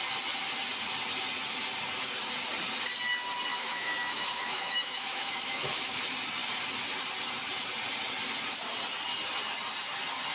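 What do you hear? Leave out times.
Large sawmill band saw cutting a mahogany log into long planks: a loud, steady, high-pitched hiss and whine of the blade running through the wood.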